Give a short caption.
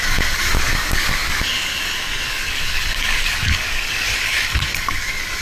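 Whitewater rapids of a flooded brown river rushing and sloshing around a kayak.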